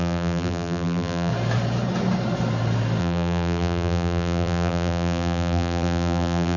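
Sunward mini excavator's diesel engine running steadily.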